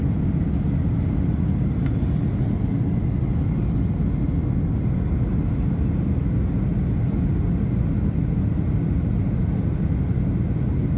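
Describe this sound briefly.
Jet airliner cabin noise in flight: a steady low rumble of engines and rushing airflow, even in level and pitch throughout.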